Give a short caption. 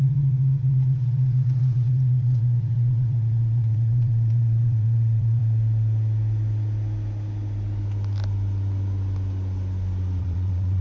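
A subwoofer test-tone sweep gliding steadily down from 150 Hz to 20 Hz through a sealed box with an NVX VCW122 subwoofer and Earthquake Sounds Slaps M-12 passive radiators, heard inside the car cabin. The tone grows louder and picks up overtones in its lower part, peaking around 47 Hz, the box's strongest frequency.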